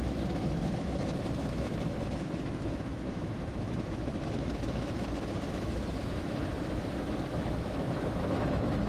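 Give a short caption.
Automatic car wash heard from inside the car.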